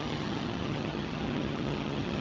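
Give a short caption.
Heavy storm surf crashing against a stone harbour sea wall and rocks: a continuous rush of breaking waves and spray.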